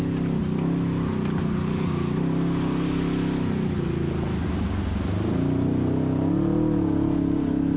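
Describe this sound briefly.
An engine running continuously, its pitch rising and falling several times as the speed changes.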